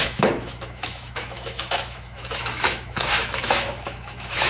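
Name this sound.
sanding block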